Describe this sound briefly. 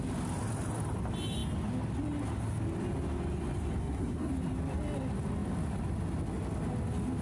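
Steady engine and road rumble heard from on board a vehicle driving along a road.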